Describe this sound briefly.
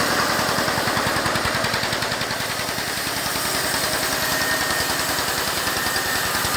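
Vertical band sawmill running steadily with a loud, dense machine drone from its drive and blade while timber is cut into planks and beams.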